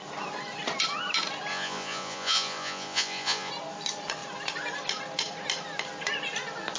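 Irregular sharp clicks and knocks of wooden frame parts and hand tools being handled, a couple a second, over a faint steady hum.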